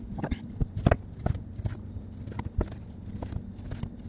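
Chef's knife cutting through partly frozen chicken breast on a plastic cutting board: irregular light knocks of the blade meeting the board, about two a second, the loudest about a second in.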